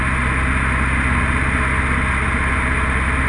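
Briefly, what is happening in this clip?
Single-engine light aircraft's piston engine and propeller droning steadily, heard inside the cockpit with steady air rush.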